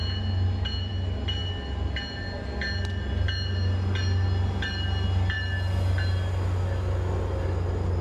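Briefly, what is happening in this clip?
A freight train of autorack cars rolls past.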